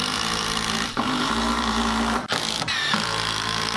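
Cordless drill/driver running at speed, driving screws into a wooden window trim board, in three runs separated by brief stops about a second in and about two and a half seconds in.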